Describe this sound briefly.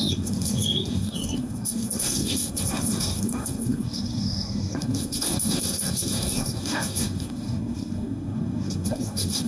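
Two dogs, a blue pit bull and a black-and-tan dog, scuffling and wrestling on concrete: quick scuffs and scrabbling claws.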